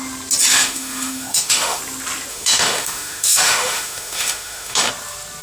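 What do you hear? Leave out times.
Peanuts frying in shallow oil in a metal kadai with a faint sizzle.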